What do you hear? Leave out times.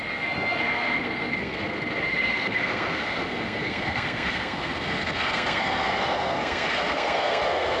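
Airbus A330-300 twin-engine jet airliner at takeoff thrust during its takeoff roll: a loud, steady jet engine rush with a thin high fan whine.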